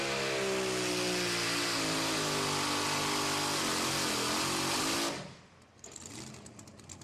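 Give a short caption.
Two-wheel-drive pulling truck's engine revving up and running at full throttle while pulling the sled, its pitch wavering under load.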